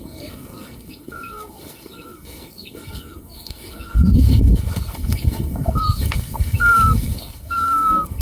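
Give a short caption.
Puppy whimpering.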